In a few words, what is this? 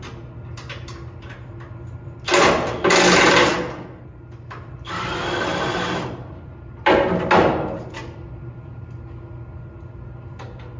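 power tool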